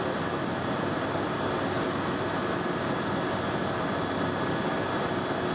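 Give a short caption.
Steady engine and airflow noise of an aircraft heard from on board, an even rushing drone with a few faint steady tones and no change in level.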